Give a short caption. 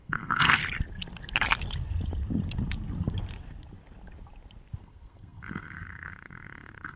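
Water sloshing and bubbling around an underwater camera housing, with knocks and clicks against it, heard muffled as from below the surface.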